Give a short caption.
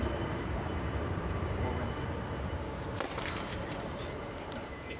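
A fixed-wing aircraft passing overhead.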